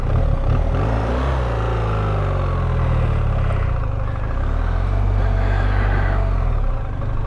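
A 2025 BMW R1300GSA's boxer-twin engine running as the bike is ridden, its note rising and falling a few times with the throttle.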